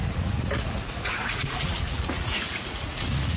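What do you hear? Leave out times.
Eel sizzling and crackling over a charcoal grill.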